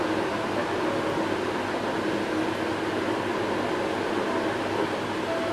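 Steady, even hiss of background room noise, like a running fan, with no distinct sounds from the beadwork.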